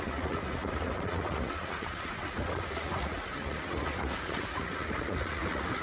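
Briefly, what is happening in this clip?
A steam-hauled passenger train running along the line, heard from a carriage window: a steady rumble of wheels on rail, with many short clicks and knocks from the running gear and rail joints.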